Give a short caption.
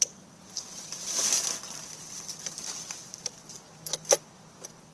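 Metal clicks and clacks of a Henry U.S. Survival .22 rifle being loaded by hand: the magazine pushed in and the action handled.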